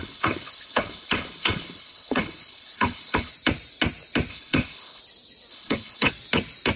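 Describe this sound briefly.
Hammer nailing wooden boards together.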